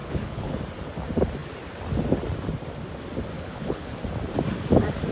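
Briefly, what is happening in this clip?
Surf washing on the beach with wind buffeting the microphone.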